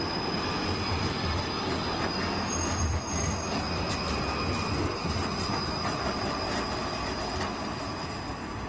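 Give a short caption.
Trams running over a junction of curved track.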